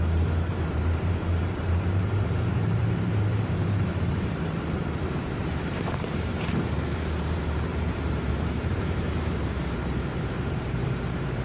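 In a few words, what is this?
vehicle engine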